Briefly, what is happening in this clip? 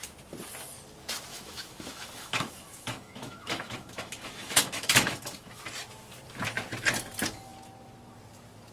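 Storm door being handled and set into an entry door frame.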